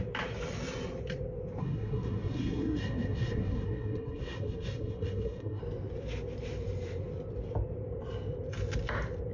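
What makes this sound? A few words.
food preparation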